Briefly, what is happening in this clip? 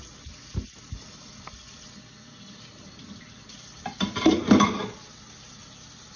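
Kitchen faucet running steadily into a stainless steel sink as dishes are rinsed under it.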